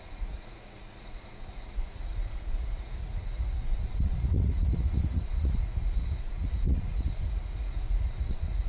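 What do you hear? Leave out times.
A steady chorus of night insects, crickets, chirring without a break. A few low thumps and rumbles come over it.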